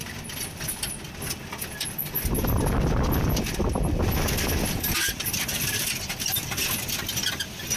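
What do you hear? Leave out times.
Old jeep driving along a hill road, heard from inside the open-sided cab: the engine and tyres give a continuous rumble while loose body fittings rattle and click. Louder low rumbling surges come and go.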